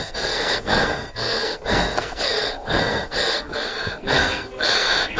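Loud, repeated gasping breaths from a person panting hard, out of breath from the strain of heaving a fallen motorcycle upright.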